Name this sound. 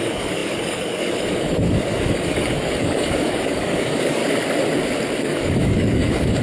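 river water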